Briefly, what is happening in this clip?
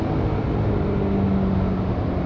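BMW E92 M3's naturally aspirated 4.0-litre V8 under way.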